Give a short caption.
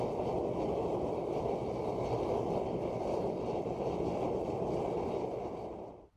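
Homemade waste-oil burner burning used motor oil with forced air.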